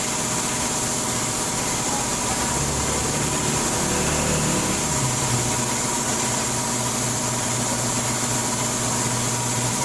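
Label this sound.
motor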